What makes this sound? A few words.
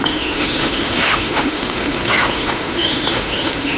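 knife carving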